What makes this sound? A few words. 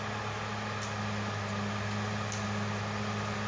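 bulldozer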